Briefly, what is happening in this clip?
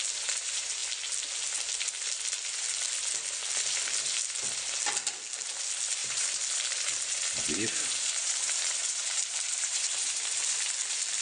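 Sliced beef and onion sizzling steadily in a hot wok, with occasional scrapes and knocks of a wooden spatula stirring the meat.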